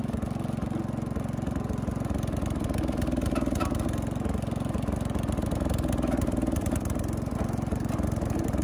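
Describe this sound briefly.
Engine of an old Wheel Horse lawn tractor running steadily while the tractor is driven.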